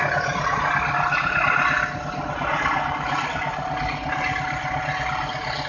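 Diesel-electric locomotive engine running steadily, a low hum with a rattling, whirring upper band, starting to fade near the end.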